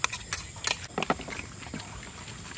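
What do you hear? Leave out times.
People eating with spoons from plastic plates.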